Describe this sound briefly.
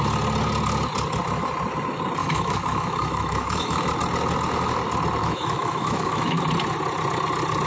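Diesel engine of a JCB 3DX backhoe loader running steadily while its front loader bucket pushes soil. The engine note shifts abruptly several times as the load and throttle change.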